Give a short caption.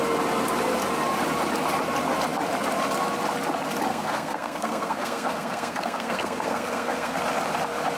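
Valmet 840.3 forwarder's diesel engine running steadily as the loaded machine crawls through deep mud on its bogie tracks.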